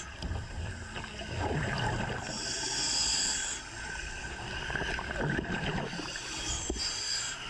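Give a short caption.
Underwater sound of a diver breathing through air gear.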